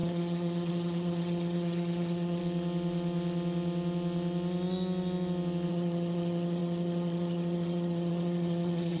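Multirotor drone's electric motors and propellers running in flight, a loud steady buzzing hum picked up by the onboard camera. The pitch rises briefly about four and a half seconds in, then settles back.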